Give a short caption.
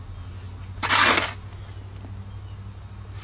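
Long-handled shovel digging into loose sandy soil and throwing it in to backfill around a plastic septic tank.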